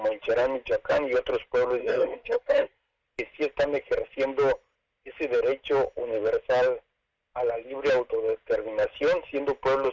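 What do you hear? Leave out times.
A person speaking in continuous phrases over a telephone line, the voice thin and phone-quality.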